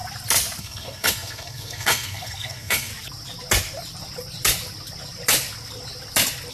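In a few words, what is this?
hand tool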